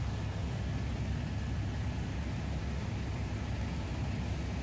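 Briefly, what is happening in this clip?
Helicopter in cruise flight, heard from inside the cabin: a steady low rotor drone with a thin high turbine whine that comes and goes.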